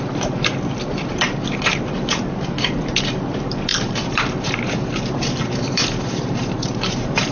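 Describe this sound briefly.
Eating at a table: chewing, with scattered light clicks and taps of a spoon and utensils against ceramic bowls and a pan.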